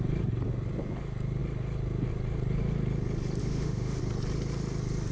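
Motorcycle engine running steadily at low speed in a low gear as the bike rides over a rough, rocky gravel track, heard from the rider's position, with a hiss that grows stronger about three and a half seconds in.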